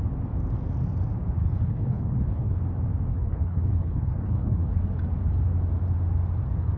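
Steady low rumble of distant motor traffic, an even drone of vehicles with no breaks.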